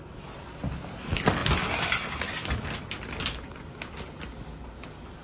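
Shower curtain pulled aside, a rustle with a few sharp clicks lasting about two seconds, starting under one and a half seconds in.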